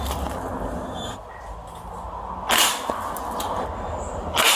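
Two shots from a CO2-powered pellet airgun, each a single sharp crack, the first a little past the middle and the second about two seconds later near the end.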